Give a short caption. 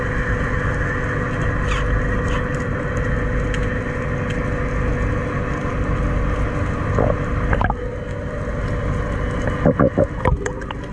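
Underwater ambience.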